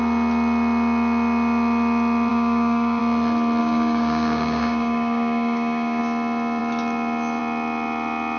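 Stepper motors of a scratch-built motion-control camera rig driving the camera smoothly along its axis during a test run: a faint, steady whine of several held tones, with a brief rougher noise about three and a half seconds in.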